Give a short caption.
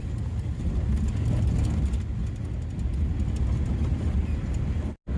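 Car driving along a road, a steady low rumble of engine and tyres.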